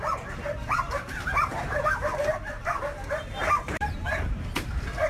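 A dog yipping and yelping in short, rapid calls, several a second, with a few sharp knocks over a steady street rumble.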